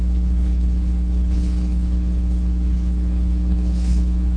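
Steady low electrical hum with a ladder of evenly spaced overtones: mains hum in the recording, with nothing else standing out.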